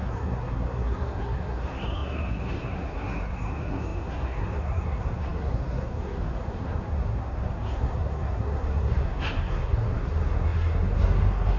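Outdoor ambience: a steady low rumble, with small birds chirping faintly and high up throughout. A drawn-out, slightly falling whistle runs from about one to four seconds in, and there is one sharp click near the end.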